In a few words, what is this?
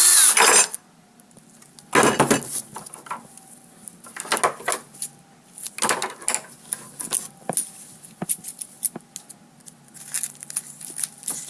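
aluminium foil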